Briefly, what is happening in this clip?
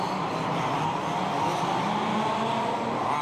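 Several 1/5-scale HPI Baja RC buggies racing, their small two-stroke petrol engines buzzing together with overlapping pitches.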